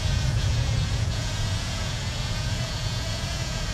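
A small four-wheel-drive RC inspection crawler (SPTM Minibot) driving through a concrete storm-drain pipe, its drive motors and rugged tires on concrete giving a loud, steady rumble and hiss. The sound cuts off suddenly at the end.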